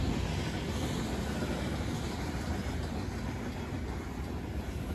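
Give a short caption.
Union Pacific freight train's cars rolling past at speed: a steady rumble of wheels on rail with clickety-clack over the joints.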